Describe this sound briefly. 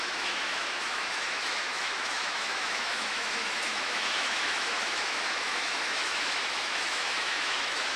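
Audience applause, a dense, even clatter of clapping that holds steady without a break.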